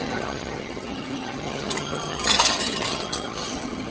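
Coins and a ticket dropping into a train-station ticket machine's change tray: a short clinking rattle about two and a half seconds in, with a few single clicks before and after, as the machine pays out change. Faint background chatter.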